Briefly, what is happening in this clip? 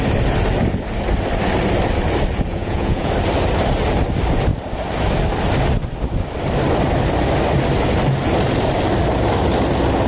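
Coir-processing machinery and its conveyor running steadily with a low hum, while wind rumbles on the microphone.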